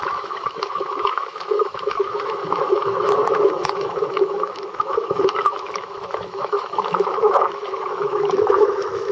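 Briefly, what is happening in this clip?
Underwater sound picked up by a submerged camera over a coral reef: a steady, muffled drone with many small clicks and crackles.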